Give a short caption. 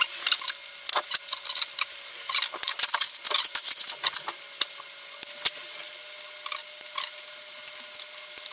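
Clicks, knocks and rustling from handling an Invision metal monitor arm and its parts while it is fitted to the back of a monitor, with many sharp clicks close together throughout.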